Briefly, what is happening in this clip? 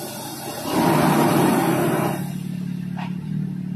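Small tractor engine running while it pulls an air-blast orchard sprayer, the sprayer's fan blowing out spray mist.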